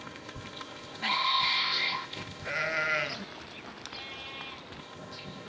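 Sheep bleating three times, one call after another, each lasting about a second; the third is fainter.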